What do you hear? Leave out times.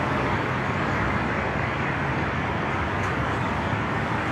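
Steady rumble of road traffic.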